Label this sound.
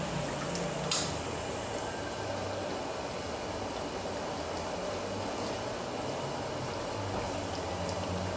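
simmering soup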